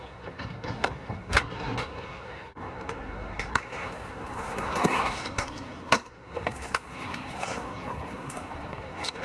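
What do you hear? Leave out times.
Freestyle stunt scooter wheels rolling on concrete skatepark surfaces, with repeated sharp clacks and knocks from tricks, landings and deck or peg impacts. A brief, loud, high-pitched squeal opens it.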